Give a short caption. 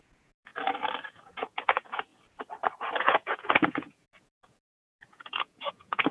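Crackling and rustling of a small piece of cardboard being handled and worked at a tabletop, in two bursts of quick clicks with a pause between, heard thinly over a video call.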